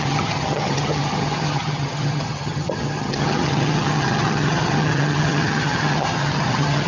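Steady low rumble of outdoor background noise, with a few sharp clicks, the loudest about two and a half seconds in and again about five and a half seconds in.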